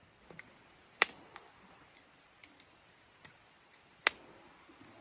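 Metal frame of a folding camp chair clicking and snapping as it is handled and opened out, with two sharp, loud clicks about one and four seconds in and lighter ticks in between.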